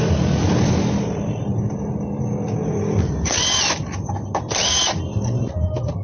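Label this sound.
hand tools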